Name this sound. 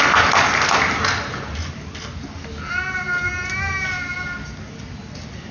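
applause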